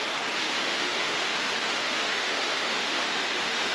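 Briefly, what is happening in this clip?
Small waterfall cascading down a sloping granite-like rock slab into a rocky mountain stream: a steady, unbroken rush of water.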